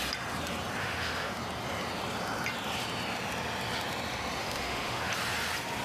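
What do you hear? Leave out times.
Steady rushing hiss of a submerged arc welding flux recovery hose sucking up loose granular flux from along a finished weld seam. The hiss swells several times as the nozzle passes over flux, and there are a couple of sharp ticks.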